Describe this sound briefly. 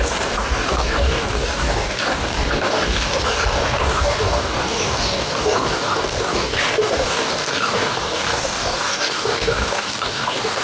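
Small stream trickling steadily.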